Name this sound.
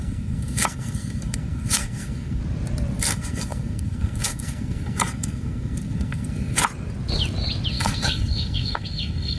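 cleaver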